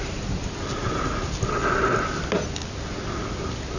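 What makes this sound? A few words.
breathing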